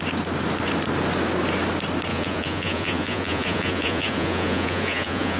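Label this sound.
scraping tool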